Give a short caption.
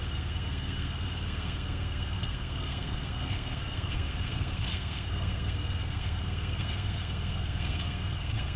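Touring motorcycle's engine running steadily at road speed, a low rumble heard from the rider's seat.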